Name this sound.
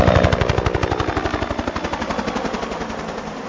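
helicopter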